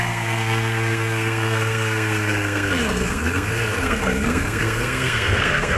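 Power ice auger drilling through lake ice: the motor runs at a steady pitch, then dips in pitch twice about two and a half and three and a half seconds in. Near the end it gives way to a rough churning as the bit breaks through and water and slush surge up the hole.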